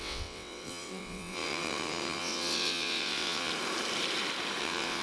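Butter lightly sizzling in a frying pan on a two-burner camp stove. About one and a half seconds in, a much louder steady sizzle starts suddenly and holds, as the omelet's eggs hit the hot buttered pan.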